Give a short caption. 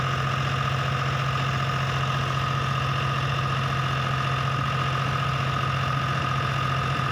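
Diesel engine of a John Deere 5310 tractor-based combine harvester running steadily at a constant low speed. Its hum carries a steady high whine, with no revving.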